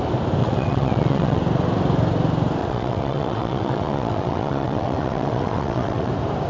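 Street traffic at a city intersection: motorbike and car engines running and passing in a steady wash of noise. A low engine drone swells for a couple of seconds near the start.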